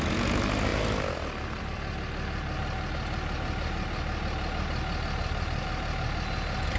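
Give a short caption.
SubSonex mini jet's turbojet engine running at low power on its landing approach.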